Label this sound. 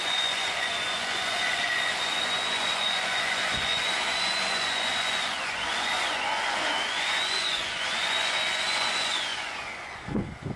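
motor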